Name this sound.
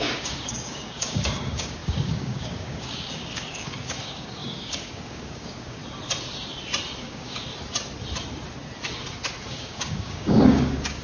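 water tap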